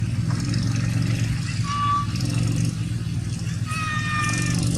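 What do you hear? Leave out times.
Motorbike engines running on the road, a steady low hum.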